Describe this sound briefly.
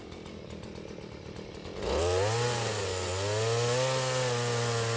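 Stihl two-stroke chainsaw pull-started.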